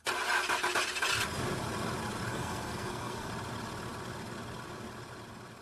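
A car engine starting: about a second of sharp, uneven strokes as it catches, then a steady idle that slowly fades out.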